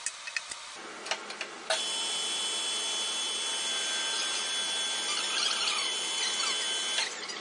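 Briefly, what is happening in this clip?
Metal lathe: a few sharp clicks as the nylon plug is secured in the collet.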